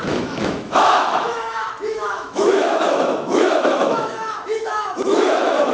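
A large group of soldiers shouting a chant in unison, in loud shouted bursts about once a second, some lines ending on a held note.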